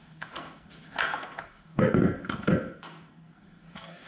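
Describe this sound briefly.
Hands working in a car's engine bay: scattered plastic clicks and taps.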